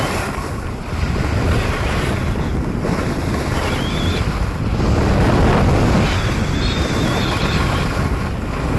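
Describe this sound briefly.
Wind rushing over a pole-held camera's microphone during a downhill ski run, mixed with the hiss and scrape of skis on groomed snow.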